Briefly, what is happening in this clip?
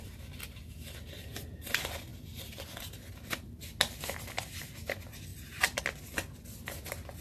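A small paper sticky note being folded and creased by hand: soft rustling and crinkling with scattered little clicks.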